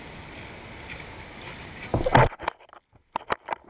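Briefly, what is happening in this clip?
Steady hiss of gentle waves and breeze at the shore.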